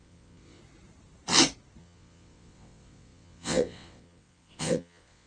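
Four short, sharp sneeze-like bursts, a second or two apart, the first the loudest.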